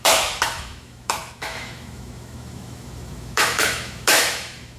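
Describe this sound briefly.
Cooked lobster shell cracking and crunching as it is broken open, heard as clusters of sharp cracks: a quick run of about five.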